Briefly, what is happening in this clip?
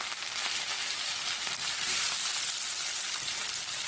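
Hot oil sizzling steadily in a kadhai as green chillies and chopped onions fry, stirred with a slotted steel spatula.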